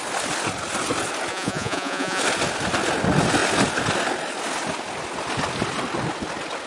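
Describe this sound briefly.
Wind buffeting the microphone in uneven gusts over a steady wash of sea and surf.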